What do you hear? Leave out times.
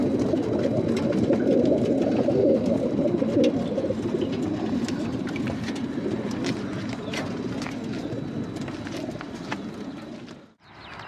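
Many racing pigeons cooing together in the crates of a pigeon transport truck, a dense steady cooing chorus with scattered sharp clicks and knocks.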